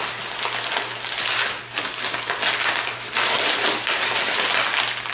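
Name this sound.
plastic packaging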